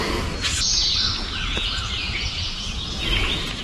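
Songbirds singing in riverside woodland, phrases of repeated high notes coming one after another, over a faint low background noise.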